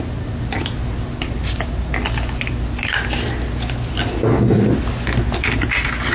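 Light, scattered clicks and taps of a spray bottle and a card being handled on a cutting mat, with a short low thud about four seconds in.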